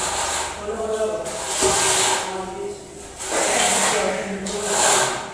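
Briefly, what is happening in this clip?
Long screeding straightedge scraped back and forth over a freshly laid wet cement floor to level it.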